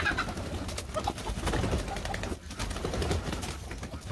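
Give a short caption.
A flock of chickens clucking and calling.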